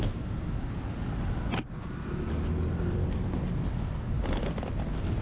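Steady rumble of road traffic with wind on the microphone, broken by a sharp click about one and a half seconds in and a few fainter knocks.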